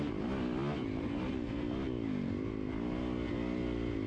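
Dirt bike engine revving up and down repeatedly as the throttle is worked.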